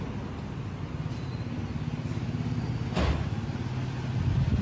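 A motor vehicle engine idling steadily, with one sharp click about three seconds in.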